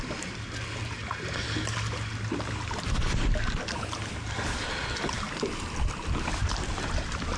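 Water noise around a small fishing boat, with a low steady hum through the first few seconds and a short burst of loud thumps about three seconds in while a crappie is brought in.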